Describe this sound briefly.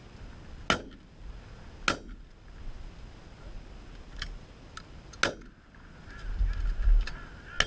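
Shotgun shots at driven grouse.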